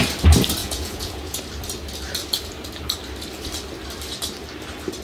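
A woman's laugh trails off at the start, then a soft thump comes just under half a second in. After that there are faint, scattered ticks of small chihuahuas' claws on a laminate floor as the dogs play.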